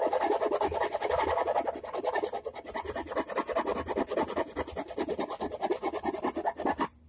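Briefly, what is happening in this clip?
Rapid back-and-forth abrasive strokes of a hand tool on the edge of a wooden guitar body, rounding it off and cutting it at an angle.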